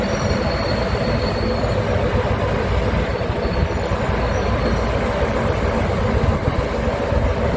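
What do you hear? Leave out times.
Scania truck's diesel engine running steadily, driving the hydraulic pump of its truck-mounted knuckle-boom crane as the boom is moved.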